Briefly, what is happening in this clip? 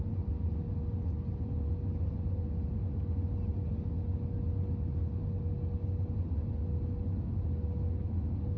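Airbus A320 cabin noise on the descent to landing: a loud, steady, low rumble of engines and airflow.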